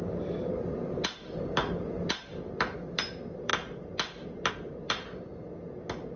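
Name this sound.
hammer and anvil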